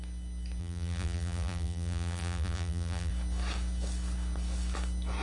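Steady low electrical mains hum, with a few faint soft rustles.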